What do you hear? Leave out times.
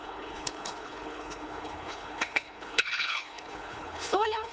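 Cubes of marzipan dropped into a stainless steel soup pot onto bread and almond flakes: a few light clicks and knocks.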